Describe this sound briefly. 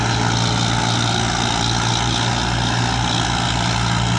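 Massey Ferguson 385 tractor's diesel engine running steadily under heavy load while hauling a trolley out of soft ground.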